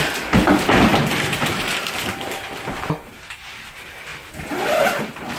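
Handling noise from a phone camera rubbing and knocking against clothing and a bag, with a loud thump about a second in.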